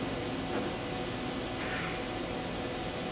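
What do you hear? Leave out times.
Okuma MA-50HB CNC horizontal machining center running at a standstill: a steady machine hum with several steady tones under a hiss.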